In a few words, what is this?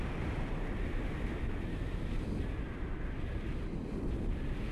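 wind noise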